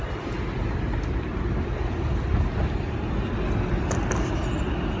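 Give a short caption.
Car running, heard from inside the cabin: a steady low rumble of engine and road noise, with a few light clicks.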